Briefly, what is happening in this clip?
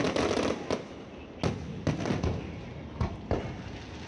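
Aerial fireworks display.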